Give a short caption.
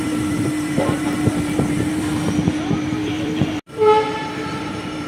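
Passenger train rolling slowly into a station, wheels clicking over the rail joints under a steady hum.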